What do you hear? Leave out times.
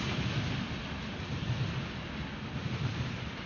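Freight train cars, tank cars and a covered hopper, rolling past on the rails.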